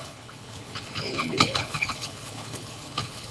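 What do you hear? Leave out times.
Eggs, bacon and diced potatoes sizzling in a frying pan while a silicone spatula stirs them.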